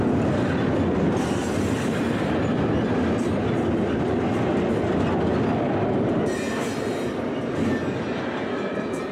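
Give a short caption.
Double-stack intermodal container well cars rolling past on steel rails: a steady loud rumble of wheels with clickety-clack over the rail joints, and a few brief brighter passages of higher-pitched wheel noise.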